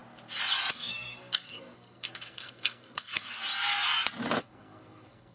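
Two Beyblade metal spinning tops clattering in a plastic stadium: many sharp clacks as they hit each other and the walls. There are two longer, louder noisy bursts, about half a second in and around three and a half seconds in.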